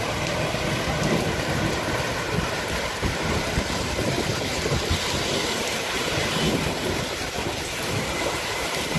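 A steady noise of heavy rain mixed with street traffic: cars and auto-rickshaws driving through standing floodwater, their tyres splashing.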